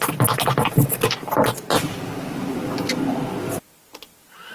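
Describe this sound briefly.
Quick, irregular light clicks and taps of small metal parts being handled as the old pencil sharpener's crank handle is unscrewed and the pieces are taken apart.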